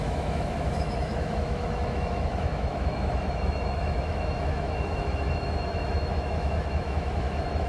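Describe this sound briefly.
Heavy freight train rolling past.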